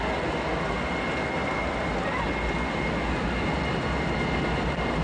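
Steady, loud wash of noise filling an indoor waterpark hall: rushing and splashing water from the play structures and pools, echoing under the high roof. A faint steady high tone runs underneath.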